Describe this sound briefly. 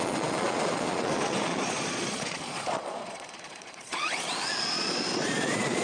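An RC car's motor whining at high speed, heard from a camera riding on the car, under heavy wind and road rush.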